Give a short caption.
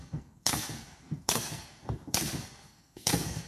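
Daisy CO2 BB pistol firing a string of about fourteen sharp shots.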